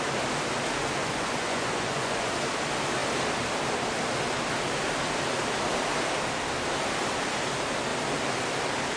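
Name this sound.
waterfall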